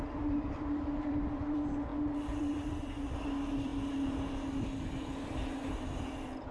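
Wind buffeting an action camera's microphone while cycling at about 13–14 mph on asphalt, a steady rumble with a steady low hum through it. A higher hiss joins in about two seconds in and stops shortly before the end.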